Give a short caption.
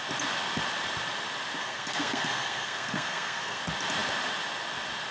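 Irregular clicks from computer keys and mouse buttons, about a dozen spread unevenly, over a steady hiss with a faint high whine.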